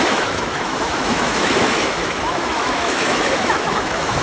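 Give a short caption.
Small waves washing and lapping in open water, with wind rumbling on the phone's microphone.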